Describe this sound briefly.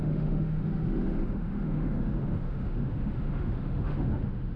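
Suzuki Swift Sport ZC31S's 1.6-litre four-cylinder engine, fitted with an aftermarket sport rear exhaust box and an open air filter, heard from inside the cabin while driven hard on track. The revs climb and drop again and again through gear changes and corners, over tyre and wind noise.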